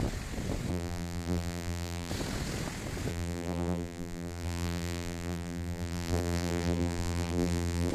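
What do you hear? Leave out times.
Wind buffeting the microphone over the wash of surf.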